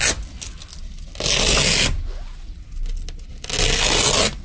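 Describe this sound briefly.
Small Velcro (hook-and-loop) strips being peeled off a fuzzy fabric board one at a time: about a dozen short, crisp ripping crunches with quiet gaps between.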